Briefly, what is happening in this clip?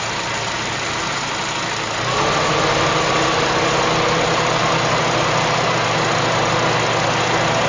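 Car engine idling steadily under an open hood.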